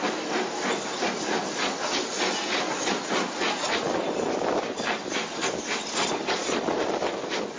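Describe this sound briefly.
Steam train running, heard from an open carriage window behind the locomotive.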